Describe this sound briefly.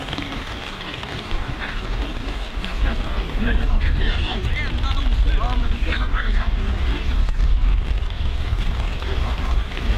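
Steady rain falling on an umbrella, with wind rumbling on the microphone and footballers shouting across the pitch now and then.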